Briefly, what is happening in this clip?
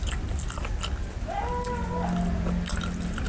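Close-up wet biting, sucking and chewing of spicy chicken feet, a steady run of sharp mouth clicks and smacks.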